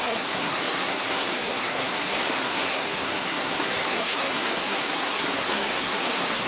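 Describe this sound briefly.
Brown floodwater rushing and churning, a steady loud roar of water.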